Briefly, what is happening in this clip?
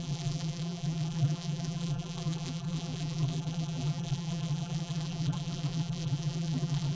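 Robinson R44 helicopter in flight: its six-cylinder Lycoming piston engine and rotors making a loud, steady drone with one constant low hum.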